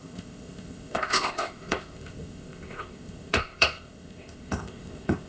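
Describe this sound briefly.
Metal spoon clinking against a steel pot and a perforated steel rack as syrup-soaked mithai are lifted out and set down. The clinks come one or two at a time.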